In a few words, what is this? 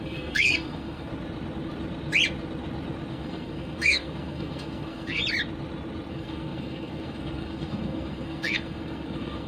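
cockatiel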